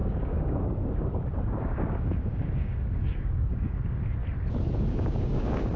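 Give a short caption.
Strong wind buffeting the microphone, with choppy waves slapping around a canoe.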